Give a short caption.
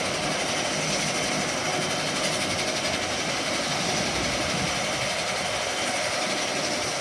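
De Havilland Canada Dash 8 turboprop engine running on the ground with its propeller turning, a steady loud drone and whine.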